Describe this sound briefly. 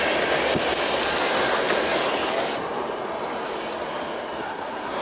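Freight cars of a mixed freight train rolling past on the rails: a steady rumble of wheels on track with a faint, steady high-pitched squeal.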